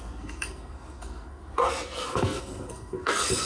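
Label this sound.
knife chopping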